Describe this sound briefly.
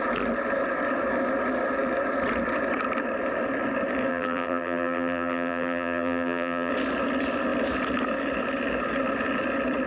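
Steady wind and rolling noise picked up by a camera mounted on a moving bicycle.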